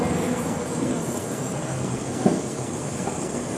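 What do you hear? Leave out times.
A motor vehicle passing close on a city street.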